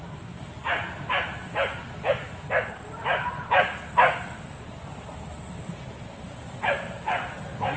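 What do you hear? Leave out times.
Hunting dogs barking in the forest during a wild boar hunt.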